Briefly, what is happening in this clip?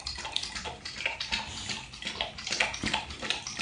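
Pit bull lapping liquid from a glass tumbler.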